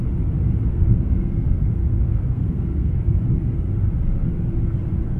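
Boeing 747-400 with GE CF6-80C2 turbofans taxiing, heard inside the cabin over the wing. There is a steady low rumble with a faint, steady high engine whine above it.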